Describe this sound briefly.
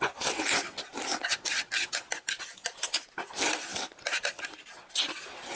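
Close-up eating sounds: slurping noodles and chewing, with chopsticks clicking against plates, in repeated bursts of quick wet clicks separated by short quieter gaps.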